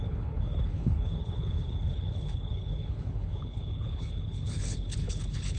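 A steady high-pitched insect trill, broken by a few short pauses, over a low steady rumble, with a few faint clicks near the end.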